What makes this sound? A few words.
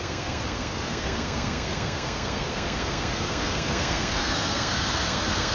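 waterfall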